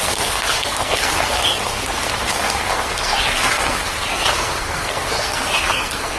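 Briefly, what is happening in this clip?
Shallow creek water running over gravel, a steady faint rushing hiss.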